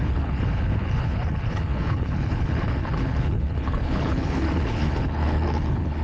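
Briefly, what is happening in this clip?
Vehicle engine running while driving along a street, mixed with wind and road noise on the microphone.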